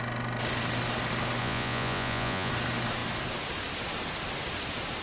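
Steady static hiss like an untuned television, part of a glitch transition, fading out near the end.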